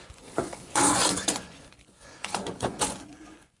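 Metal equipment being handled: a scraping clatter about a second in as a battery box is set onto a metal computer chassis, followed by a few lighter knocks and clicks.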